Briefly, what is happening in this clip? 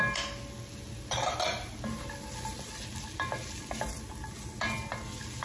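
Diced onion and carrots sizzling in hot olive oil in an enamelled cast iron Dutch oven, stirred with a spoon that scrapes and knocks against the pot. Several sharp knocks ring briefly.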